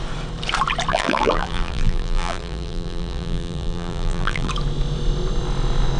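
Water splashing and sloshing in an ice-fishing hole as a released lake trout kicks its tail and swims back down, with the loudest splashes about a second in and a few smaller ones after.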